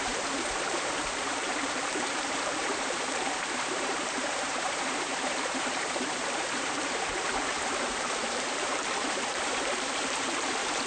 Content warning
A recording of a hidden waterfall amidst forests and rocks in the Scottish Borders, Scotland. On the recording you can hear a waterfall, the sound of splashing water. The recording made on the Zoom h5 handy recorder, the headphones used are Superlux, SanDisk 32 GB card. Regards. Bart.